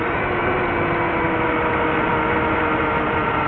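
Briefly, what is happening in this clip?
Quadcopter drone motors and propellers whining at a steady pitch over a rushing hiss.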